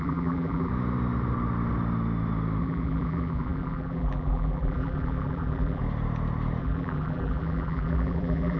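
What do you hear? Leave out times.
Motorcycle engine heard from on board, slowing with the revs falling.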